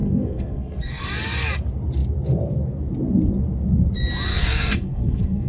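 Cordless drill/driver spinning spoke nipples tight on a laced hub-motor bicycle wheel: two short runs about a second long, each a whine that rises and falls in pitch. A steady low rumble lies underneath.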